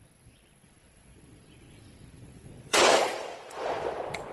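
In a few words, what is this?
pistol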